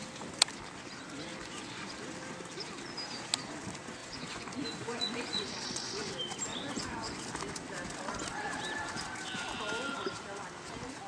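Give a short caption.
Hoofbeats of a ridden horse moving over a sand arena, a steady run of soft clip-clops.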